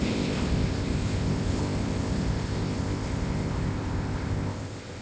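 Ocean surf breaking and washing up a sandy beach: a steady rushing roar that swells just after the start and eases slightly near the end.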